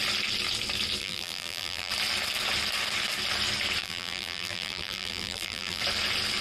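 Fresh curry leaves and fennel seeds sizzling in hot sesame oil in a stainless steel pot during tempering: a steady hiss with many small crackles.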